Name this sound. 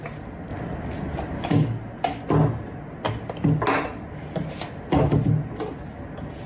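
shoe brush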